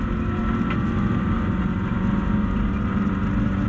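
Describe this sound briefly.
Racing hatchback's engine heard from inside the cabin, running hard with its pitch climbing under acceleration.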